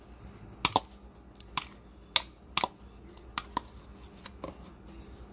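A spoon clicking and tapping against a small bowl as chopped tomato is scraped out into a mixing bowl: irregular, light, sharp clicks, about ten of them spread over a few seconds.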